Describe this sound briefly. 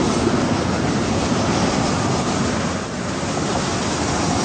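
Freight cars of a Florida East Coast Railway train, mostly tank cars, rolling past: a steady rumble and clatter of steel wheels on the rails, with now and then a faint wheel squeal.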